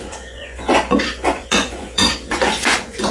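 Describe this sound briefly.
Metal spoons clinking and scraping against metal pots, pans and plates as food is served: about a dozen sharp clinks at uneven intervals.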